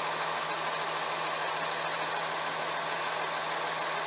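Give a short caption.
Diesel engine running steadily at a constant speed, with a steady low hum and a hissing top end and no change in speed.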